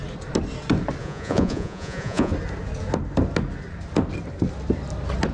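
A heavy curved fish knife chopping barracuda into pieces on a wooden chopping block: a dozen or so sharp chops at an irregular pace, about two a second.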